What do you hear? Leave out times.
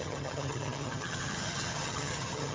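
Royal Enfield single-cylinder motorcycle engine starting.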